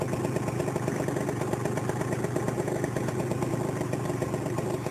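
CPI Popcorn scooter's 50cc two-stroke engine idling steadily, with a rapid, even pulse.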